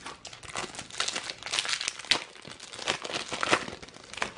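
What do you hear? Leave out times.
Foil wrapper of a Panini Adrenalyn XL card pack crinkling and tearing as the pack is taken from the box and ripped open.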